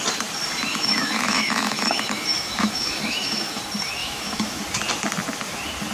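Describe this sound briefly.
Small birds singing repeated short rising chirps and quick high notes, with scattered footsteps and knocks on a wooden floor.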